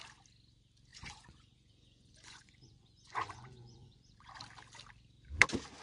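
Water splashing and trickling in short surges about once a second, with a sharp knock a little before the end.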